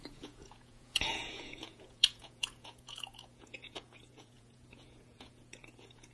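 Close-miked chewing of a tortilla chip with dip: soft, wet mouth clicks and smacks, with a sharper crunch about a second in and another about two seconds in.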